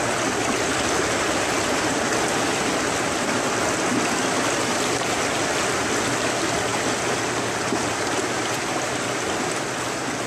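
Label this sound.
river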